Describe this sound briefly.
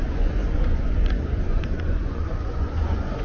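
City street ambience: a steady low rumble of passing car traffic, with indistinct voices of passers-by.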